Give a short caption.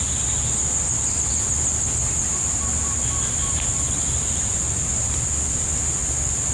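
Insects trilling in a steady, unbroken high-pitched chorus.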